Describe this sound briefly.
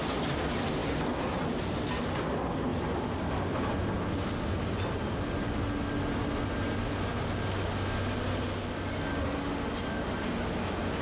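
Scrap material handler's diesel engine and hydraulics running steadily as its orange-peel grapple swings and drops tangled scrap wire and rebar into a trailer, with scattered clanks and rattles of metal.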